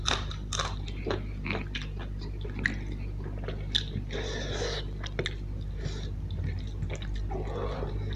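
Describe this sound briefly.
Close-miked chewing and wet mouth sounds of a person eating biryani rice and chicken curry by hand, with many short smacks and clicks, over a steady low hum.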